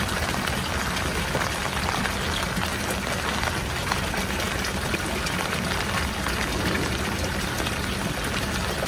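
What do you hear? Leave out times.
Rain pattering on the surface of a small koi pond, mixed with a steady splash of water pouring from an inlet pipe into the pond.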